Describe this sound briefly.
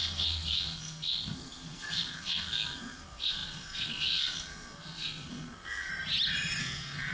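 Small birds chirping: many short, high calls in quick succession.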